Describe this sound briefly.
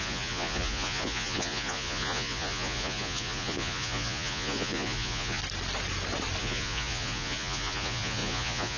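Steady rain falling into a puddle and onto a stony path: an even hiss with many separate drops ticking on the water.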